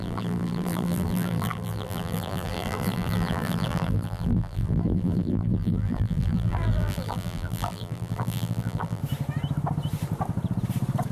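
Birds calling in quick, repeated short chirps over a steady low rumble, with a few louder irregular bumps about halfway through.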